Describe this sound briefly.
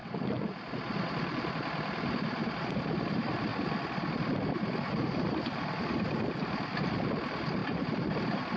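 Case 580 Super M backhoe's four-cylinder diesel engine running steadily.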